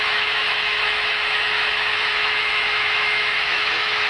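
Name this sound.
angle grinder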